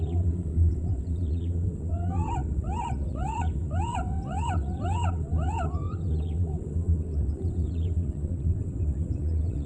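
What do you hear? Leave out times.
Baby monkeys crying.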